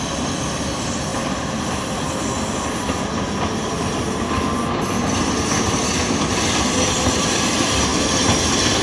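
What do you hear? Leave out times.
ChS8 twin-section electric passenger locomotive passing with a train of passenger coaches. The running noise grows louder as the locomotive approaches and goes by.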